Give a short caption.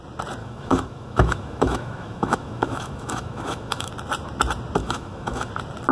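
Cloud slime being stretched, squeezed and pulled apart by hand, with irregular sticky clicks, pops and tearing crackles.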